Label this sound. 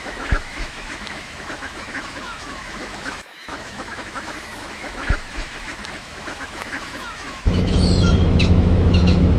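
duck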